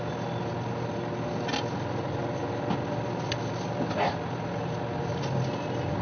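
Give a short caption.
Steady mechanical hum of a running motor, such as a fan or appliance, with a few sharp light clicks and taps scattered through.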